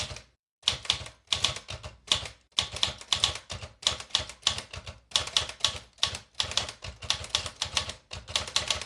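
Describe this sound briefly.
Underwood 315 manual typewriter being typed on.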